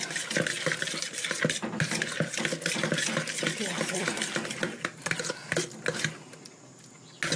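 A utensil stirring and beating thick instant mashed potatoes in a plastic bowl: quick irregular scrapes and clacks against the bowl. The stirring stops about six seconds in, with one more knock near the end.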